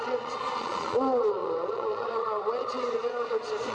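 An announcer talking over the public-address system, the words indistinct.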